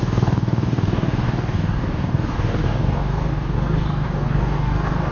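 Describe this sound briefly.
Small motorcycle engine running steadily at cruising speed, heard from the bike itself, with road and wind rush over it.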